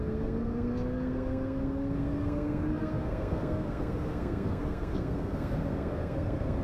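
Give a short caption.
2018 Honda CBR1000RR Fireblade's inline-four engine running at speed.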